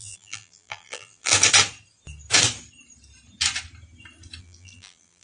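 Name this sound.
backdrop stand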